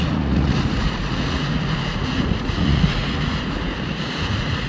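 A lighter clicks alight just after the start, then its flame hisses steadily as a cigar is lit.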